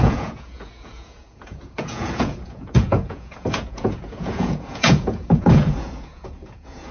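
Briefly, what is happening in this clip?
Wooden model railway baseboard sections being handled and fitted into place: an irregular run of knocks and thuds as the timber boards bump together.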